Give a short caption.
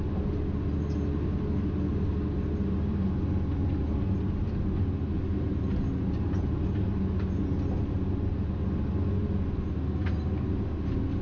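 Tigercat 610E skidder's diesel engine running steadily under work, with a higher whine that rises and falls a few times. There are a few sharp clicks or knocks early on.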